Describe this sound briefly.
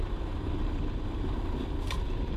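Yamaha Ténéré 700 World Raid's 689 cc parallel-twin engine running under way along a dirt track, with wind and tyre noise.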